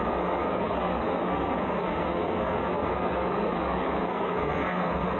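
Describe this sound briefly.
Steady rushing of diesel fuel flowing through the pump hose and nozzle into the truck's tank, with a low steady hum underneath.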